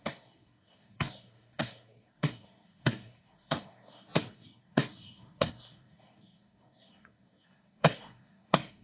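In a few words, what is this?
impacts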